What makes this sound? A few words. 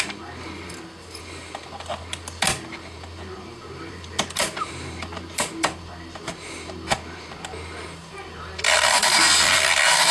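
time switch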